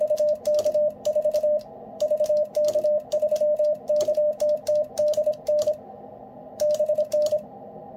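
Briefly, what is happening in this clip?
Icom IC-705 transceiver's CW sidetone: a steady mid-pitched beep keyed on and off in dots and dashes as the radio transmits Morse code in full break-in, the characters coming in groups with short pauses between words.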